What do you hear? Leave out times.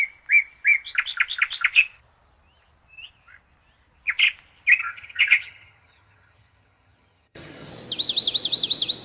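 Songbird singing: about six phrases, each a few clear notes running into a rapid trill, with pauses between them. A steady background hiss comes in under the last two phrases.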